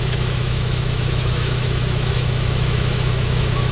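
A vehicle engine idling with a steady low hum, over the even rush of wind and choppy bay water.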